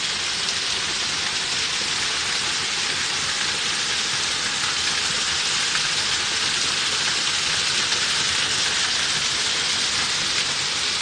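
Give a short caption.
Small waterfall running under its winter shell of ice and splashing into the stream below: a steady, even hiss of falling water.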